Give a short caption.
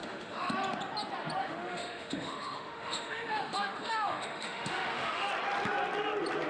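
Basketball game in a gym: the ball bouncing on the hardwood floor a few times and sneakers squeaking, over steady crowd chatter in a large echoing hall.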